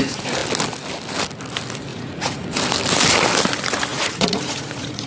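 Irregular rustling and scuffling close to the microphone, as a puppy moves and brushes against the bedding right by the phone. It is loudest for a moment about three seconds in.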